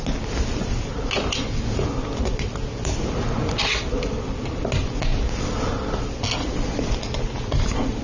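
Hard plastic Lego Technic pieces clicking and rattling as they are handled and pressed together: round bricks, bushings and an axle. It is a series of sharp, irregular clicks with a few short rattles, over a steady low hum.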